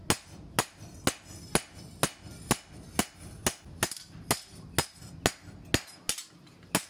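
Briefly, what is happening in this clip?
Hand hammer striking a curved steel knife blade on a small steel post anvil.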